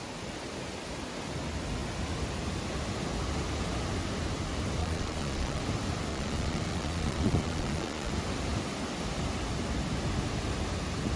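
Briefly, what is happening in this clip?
Barron Falls in heavy flood after wet-season rain, heard close up from its base: a loud, steady rush of falling water and spray.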